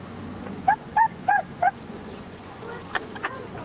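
A bird honking four times in quick succession, the calls about a third of a second apart, each rising and falling in pitch.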